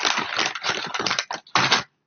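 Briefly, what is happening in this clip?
Paper bag rustling and crinkling in irregular bursts as it is handled and pulled open.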